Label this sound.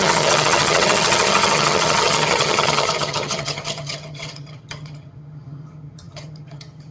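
sewing machine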